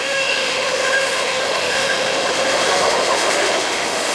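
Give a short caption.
Coke hopper cars of a freight train rolling past at trackside: a loud, steady noise of steel wheels running on the rails.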